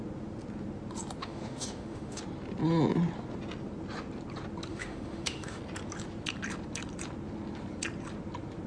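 Close-up biting and chewing of a crunchy grape Kool-Aid pickle, a dill pickle soaked in grape Kool-Aid, giving a run of sharp wet crunches. A short vocal sound from the eater comes about two and a half seconds in.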